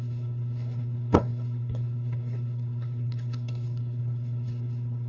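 Stack of Magic: The Gathering trading cards handled and shuffled between the hands, with faint card ticks and slides and one sharp snap about one and a half seconds in. A steady low electrical hum runs underneath.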